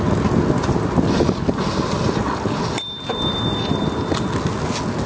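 Wind and road noise rushing over the microphone while riding a bicycle, with a single ring of a bicycle bell about three seconds in, its high tone hanging on for about a second. The bell warns walkers ahead on the path.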